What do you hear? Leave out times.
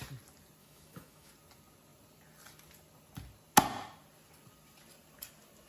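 Cleaver chopping meat on a wooden chopping block: separate sharp chops.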